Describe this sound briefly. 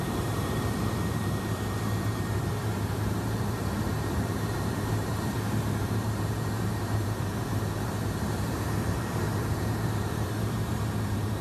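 Cabin drone of a BAe Jetstream 32's twin Garrett TPE331 turboprop engines in flight: a steady, loud low propeller hum over rushing airflow noise.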